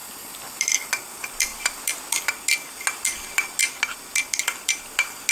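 A metal spoon stirring coffee in an enamel mug, clinking against the inside of the mug about three times a second from about a second in.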